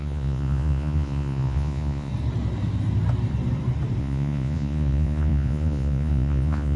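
A low, continuous rumble that starts at the beginning and holds steady, with its energy concentrated in the lowest frequencies.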